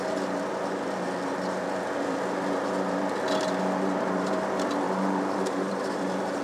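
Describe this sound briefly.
Small lawn mower engine running steadily under load while cutting grass, with the level swelling slightly a couple of times.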